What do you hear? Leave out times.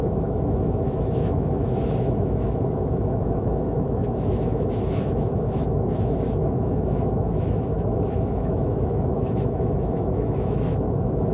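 Steady low room hum, with faint short rustles scattered through it.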